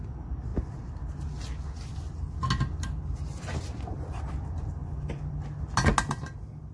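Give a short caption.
Metal valve seal puller pliers clicking against the cylinder head as they are fitted over a valve seal: a few light, scattered clicks.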